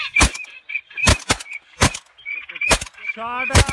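Shotgun shots fired at a flock of ducks: about six loud shots in four seconds, two of them close together. Short high bird calls run throughout, and a long honking call comes near the end.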